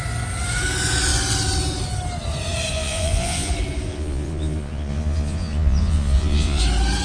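6-inch FPV quadcopter's motors (FlyfishRC Flash 2605 1750 kV on 6S) whining in flight, the pitch rising and falling slowly with the throttle. A low rumble swells in over the last couple of seconds.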